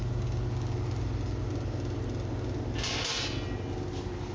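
Metal lid of a coal stove's hopper being shut over the anthracite: one short scraping rush about three seconds in, over a steady low hum.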